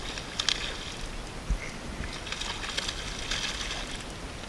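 A hooked small largemouth bass splashing at the water's surface in a few brief bursts as it is reeled in close to the bank, over a low rumble of wind on the microphone.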